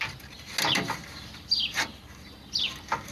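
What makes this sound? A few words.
bird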